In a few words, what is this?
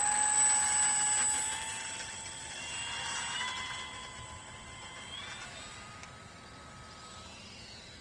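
RC gyrocopter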